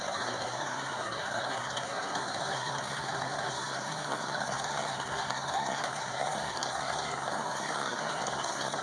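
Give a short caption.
A tractor-drawn Dewulf harvester and a dump truck working slowly side by side: their diesel engines and the harvester's machinery make a steady, unbroken drone.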